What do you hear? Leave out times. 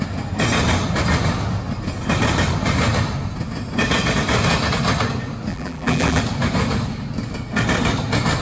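Norfolk Southern double-stack intermodal train's well cars rolling past, the wheels clacking over the rails in a quick, uneven rhythm.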